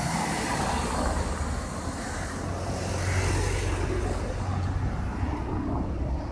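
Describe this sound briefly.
Street traffic: a steady low rumble of road vehicles, with one vehicle passing close and growing louder.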